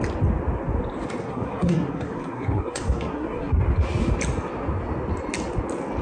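Fingers tearing apart fried chicken over a crinkly foil-lined paper wrapper: scattered small crackles and rustles with a few soft thumps, and eating sounds as a piece is bitten near the end.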